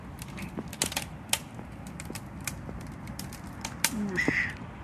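A fire of dry scrap wood burning hard, crackling with irregular sharp pops, about two or three a second.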